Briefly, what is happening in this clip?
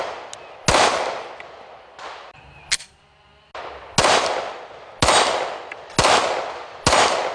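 Repeated 9mm pistol shots, each a sharp crack that trails off briefly.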